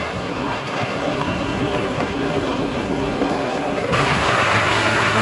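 OO gauge model trains running on the layout track: a steady whirring and rattling of motors and wheels on rail. The sound changes abruptly just after the start and again about three and a half seconds in, where it becomes louder and brighter as a train runs close by.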